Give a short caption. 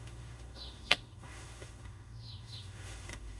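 A few sharp clicks and snaps as the leather cover of a VW Passat B8 seat is pressed back onto the frame and its plastic retaining clips are seated.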